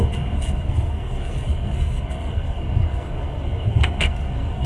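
Passenger train running, heard from inside the carriage: a steady low rumble and rolling noise, with two short high clicks about four seconds in.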